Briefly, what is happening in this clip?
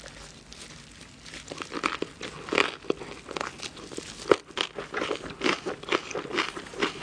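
Close-miked chewing of a mouthful of whole samgyeopsal gimbap (seaweed-wrapped rice roll with pork belly, cucumber, green onion and green chili).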